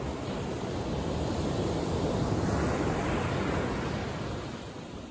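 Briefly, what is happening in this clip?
Ocean surf breaking and washing up a sandy beach.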